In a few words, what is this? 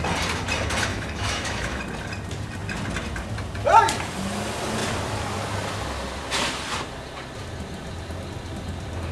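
car horn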